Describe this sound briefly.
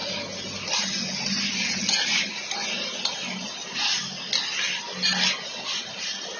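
A metal spatula stirring pork pieces in a non-stick kadai, scraping and clinking irregularly against the pan.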